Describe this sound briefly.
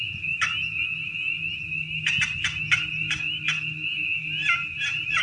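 Maple-over-Honduran-mahogany short box turkey call being played.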